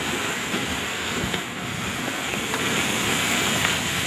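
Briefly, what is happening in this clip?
Lake waves washing against the shore, mixed with wind noise on the microphone, swelling and easing in slow surges.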